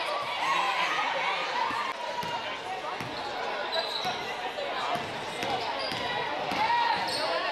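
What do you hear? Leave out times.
A basketball being dribbled on a hardwood gym floor, among echoing voices of players and spectators.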